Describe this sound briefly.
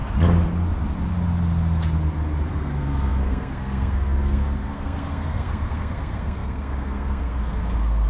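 Street traffic: a motor vehicle passes close by, its engine note falling slowly in pitch as it goes by, over a steady low rumble.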